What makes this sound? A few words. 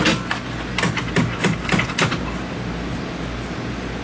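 hand tool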